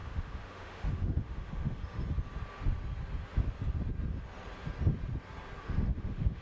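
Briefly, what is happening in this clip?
An Intercity train hauled by an NS 1600-class electric locomotive rolling over station pointwork, its wheels thumping irregularly over rail joints and switches.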